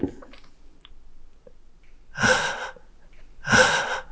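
A woman sighing twice, two breathy exhales a little over a second apart.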